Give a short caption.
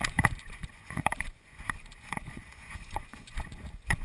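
Footsteps and the rustle of grass and brush against legs and the body-worn camera while walking through tall vegetation.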